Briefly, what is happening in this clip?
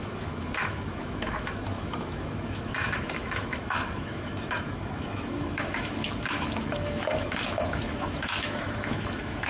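Irregular light metallic clinks, a dozen or more spread through, from metal bangles and a spoon against a steel blender jar as ground masala paste is scraped out and mixed by hand into raw mutton pieces.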